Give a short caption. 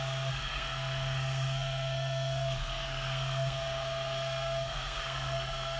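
Heller HF5500 CNC machining centre milling a metal block: a steady machine whine of spindle and cutter with a constant tone.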